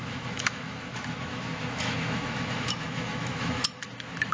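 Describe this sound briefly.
Broad-bladed kitchen knife chopping raw chicken on a plastic cutting board.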